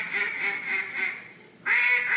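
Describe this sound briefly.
Mallard duck call blown by mouth in a competition calling routine.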